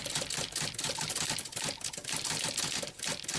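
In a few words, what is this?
typewriter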